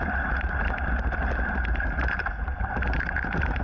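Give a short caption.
Mountain bike ride noise on a dirt trail: a steady low rumble of wind and vibration with a continuous whir and frequent small rattles and clicks from the bike over the ground.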